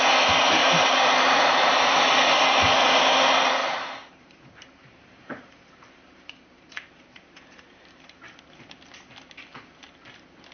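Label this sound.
heat gun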